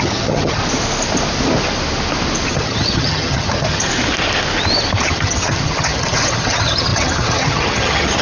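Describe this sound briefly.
A horse moving about and feeding.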